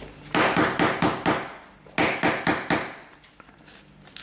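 Hand-held spice grinder being twisted over a bowl of raw chicken: two quick runs of sharp, rhythmic clicks, about five a second.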